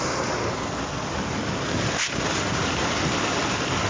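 Heavy rain pouring on a moving vehicle, heard from inside the cab as a steady rush mixed with the vehicle's road and engine noise. A single sharp knock sounds about halfway through.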